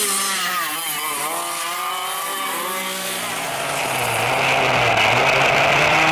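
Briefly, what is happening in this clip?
Vintage racing go-kart two-stroke engines at full throttle.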